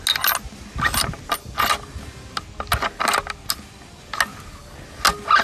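Bolt of a Howa Super Lite bolt-action rifle being worked by hand: a string of sharp metal clicks and clacks as the bolt is opened, drawn back and closed, with a brass case ejected near the end. The spent cases have been sticking on extraction, which the owner puts down to too little extractor spring or a bad extractor angle.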